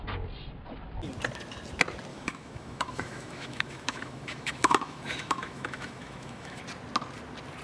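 Irregular sharp smacks and pings of a small rubber handball struck by hand and bouncing off concrete and a brick wall, with lighter clicks of shoes scuffing on pavement.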